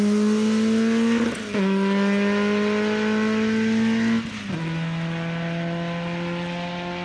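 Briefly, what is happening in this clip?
Hillclimb race car engines at full throttle.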